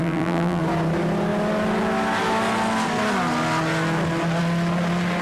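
Several rallycross saloon cars' engines running hard at racing speed, their engine notes overlapping. About three seconds in, one engine note drops in pitch.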